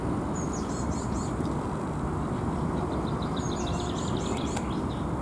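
Small songbirds chirping in two short bouts, about a second in and again from about three to five seconds, over a steady low rumble of outdoor background noise.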